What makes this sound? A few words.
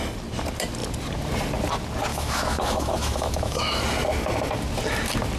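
hydraulic coupler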